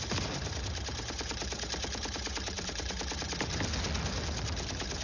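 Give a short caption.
Hand-held multi-barrel rotary machine gun (minigun) firing one long unbroken burst, a rapid stream of shots over a heavy low rumble.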